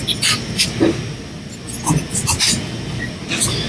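About six faint, scattered clicks from a computer keyboard and mouse over quiet room tone.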